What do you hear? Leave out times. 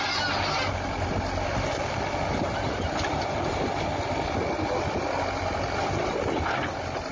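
Backhoe loader's diesel engine running under digging load.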